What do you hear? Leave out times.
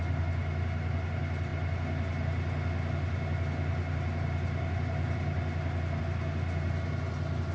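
Kenmore top-load washing machine running with a loud, steady low hum, its agitator turning.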